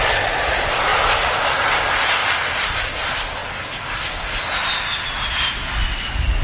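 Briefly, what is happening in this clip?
Embraer E175's twin CF34 turbofan engines on landing approach: a steady jet whine over a rushing noise that grows louder as the aircraft nears.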